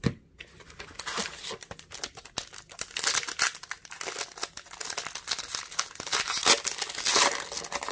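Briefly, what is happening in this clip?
A few soft taps.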